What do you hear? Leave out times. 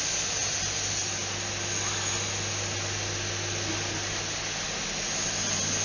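Factory machinery running steadily: a constant low hum with an even hiss over it.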